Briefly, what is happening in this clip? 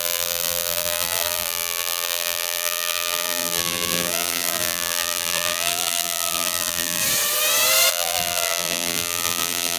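Griffin 250 FPV racing quadcopter's four brushless motors and propellers whining in flight, the pitch rising and falling with the throttle.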